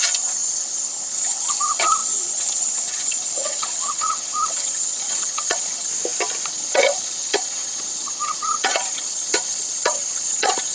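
Perforated steel ladle stirring whole spices and bay leaves in oil in an aluminium pot, knocking and scraping against the metal several times, mostly in the second half. A steady drone of crickets runs underneath.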